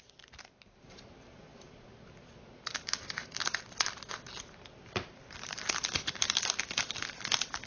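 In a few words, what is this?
booster pack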